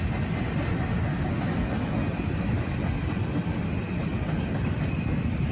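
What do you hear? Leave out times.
CP freight train of empty flatcars rolling past with a steady low rumble.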